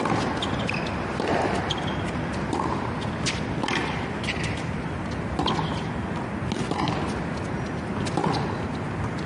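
Tennis rally on a hard court: rackets striking the ball back and forth, with crisp hits about every second and a quarter, and short squeaks between shots.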